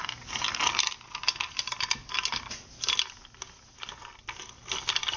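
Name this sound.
cat food puzzle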